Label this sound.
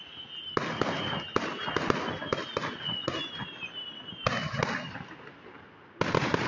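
fireworks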